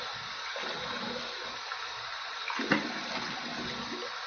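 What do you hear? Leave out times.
Warm water running steadily from a sink tap for a face rinse after shaving, with three splashes as water is brought up to the face.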